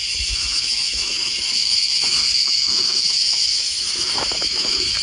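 Steady, high, continuous chorus of crickets, with a few soft knocks in the second half.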